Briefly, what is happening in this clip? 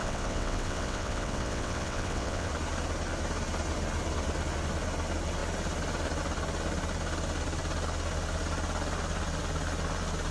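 UH-60M Black Hawk helicopter approaching and hovering close, its main rotor beating steadily over the twin turbines' noise.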